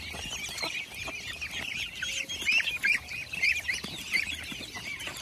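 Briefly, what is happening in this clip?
Farmyard flock of chickens and ducks feeding, with steady, busy clucking and chirping.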